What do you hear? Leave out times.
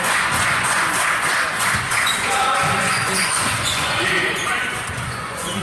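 Indoor basketball game in a gym: a basketball bouncing on the hardwood court amid the talk and calls of players and spectators, all echoing in the large hall.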